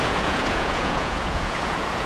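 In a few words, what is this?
ocean waves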